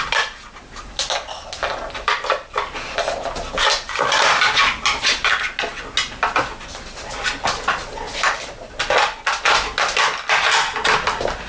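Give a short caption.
Dog pawing and nosing a wooden treat-puzzle board with plastic pieces on a laminate floor: irregular clattering and knocking of wood and plastic.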